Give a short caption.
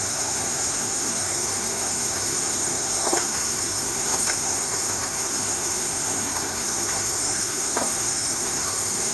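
A few faint clicks and taps as a switching power supply's circuit board and plastic brick case are handled.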